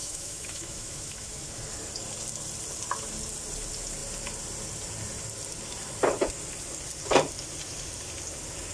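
Sliced onions frying in hot oil and ghee in a nonstick pan, a steady sizzling hiss as they are stirred. Two short, louder sounds break in about six and a half seconds in.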